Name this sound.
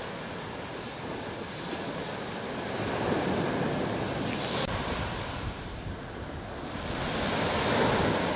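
ocean waves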